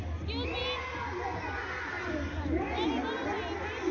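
A large group of children shouting and cheering together, many high voices overlapping, with sharper high calls standing out about half a second in and near the three-second mark. A steady low rumble runs underneath.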